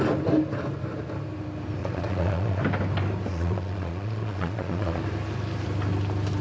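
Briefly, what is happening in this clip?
JCB 3DX backhoe loader's diesel engine running steadily, its level rising and falling as the backhoe digs and swings. Soil and stones clatter and thud into a steel tractor trolley several times.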